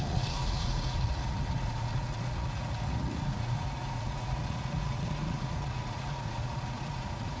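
Simaru SM-20U73 industrial zigzag sewing machine running steadily, stitching a preset decorative zigzag pattern into fabric: an even mechanical hum with a thin steady tone above it.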